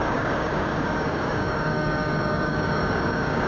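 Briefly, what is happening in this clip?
Electric motor and propeller of a Bixler 2 RC plane running steadily in flight, heard from the plane's own onboard camera.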